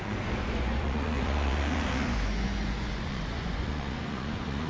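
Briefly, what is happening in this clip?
City buses' engines running as buses pull away from and draw up to a stop.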